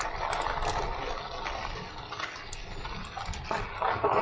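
Ride noise from a Crooked Path Rogue electric bike on a gravel path: tyres rolling over gravel with scattered small clicks and rattles, over a steady low rumble. A louder rough patch comes near the end.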